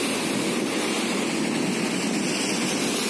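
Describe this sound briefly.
Sea waves breaking and washing over a rock seawall: a steady rushing noise that stays even throughout.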